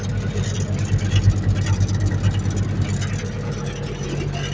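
Diesel engine of a Mertz 3250 floater running steadily, heard from inside its cab.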